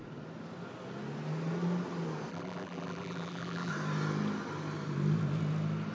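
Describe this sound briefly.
Town street traffic with a motor vehicle passing.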